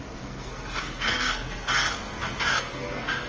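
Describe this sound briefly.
Strips of beef sizzling on a tabletop Korean barbecue grill plate with a steady hiss.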